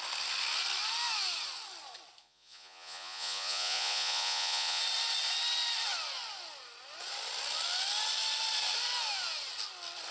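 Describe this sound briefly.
EGO 56V brushless battery chainsaw cutting a downed pine.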